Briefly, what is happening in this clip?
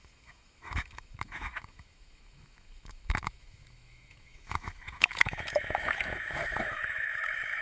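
Knocks and bumps of a handheld waterproof camera housing.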